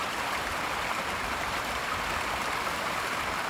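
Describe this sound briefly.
Clear stream water falling in a small cascade over rocks into a shallow pool: a steady splashing and babbling that holds even throughout.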